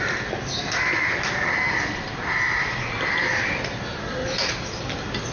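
A bird calling repeatedly outside, about five evenly spaced calls. One sharp click comes about four and a half seconds in.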